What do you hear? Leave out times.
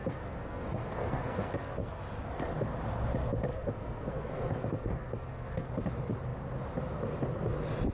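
Sector 9 skateboard wheels rolling on a concrete sidewalk: a steady rolling rumble broken by frequent sharp clacks as the wheels cross the joints in the pavement.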